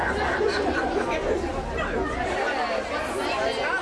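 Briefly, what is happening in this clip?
A street crowd of girls and young women chattering, many voices talking over one another at once.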